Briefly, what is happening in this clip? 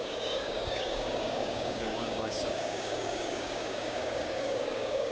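Steady murmur of a football stadium crowd.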